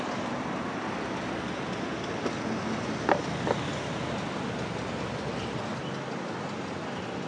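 Steady road traffic noise from cars passing on the street, with a couple of faint clicks about three seconds in.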